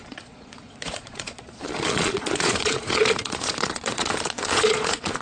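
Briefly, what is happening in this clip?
Plastic bag of ice cubes crinkling as it is handled and opened, with ice cubes clattering into a plastic cup.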